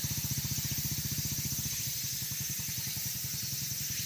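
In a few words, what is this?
motorcycle engine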